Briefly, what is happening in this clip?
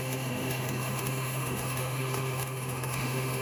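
Automatic wire-fed arc welder working on the joint between a hydraulic cylinder rod and its rod-end eye: a steady electric hum with several fixed tones under a fine crackle from the arc.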